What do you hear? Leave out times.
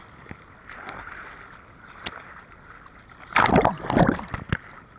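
A swimmer's strokes in open sea water, heard right at the surface.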